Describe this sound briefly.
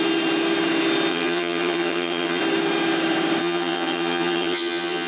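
Asphalt paver's diesel engine running at a steady speed.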